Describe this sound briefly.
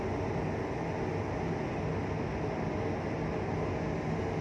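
Steady drone of a ferry's engines, a low hum of several even tones under a constant rushing noise, heard from the open deck.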